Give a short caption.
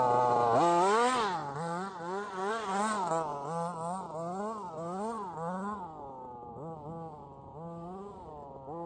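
Small two-stroke engine of a 1/5-scale gas RC Baja buggy, its pitch rising and falling again and again as the throttle is blipped.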